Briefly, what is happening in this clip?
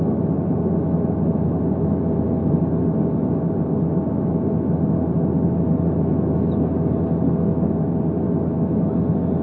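Steady jet airliner cabin noise on the landing approach, heard inside the cabin: a constant engine drone with rushing airflow and a few steady humming tones, the landing gear extended.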